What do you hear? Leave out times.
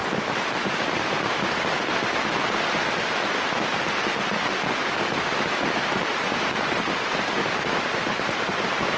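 Steady heavy rain falling, an even hiss of countless drops that keeps the same level throughout.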